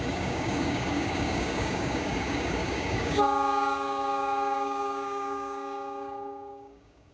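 Two coupled CC 206 diesel-electric locomotives, running light, pass close with a loud, steady rumble of engines and wheels. The rumble cuts off suddenly about three and a half seconds in. A long, steady multi-tone locomotive air horn blast follows, the semboyan 35 signal, held for about three and a half seconds before it stops.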